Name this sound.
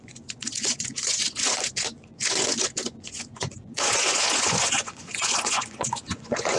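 foil wrapper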